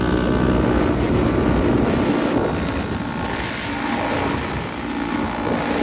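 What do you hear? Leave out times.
Dirt bike engines running on the road, the engine note rising and falling as the throttle changes, with wind buffeting the microphone.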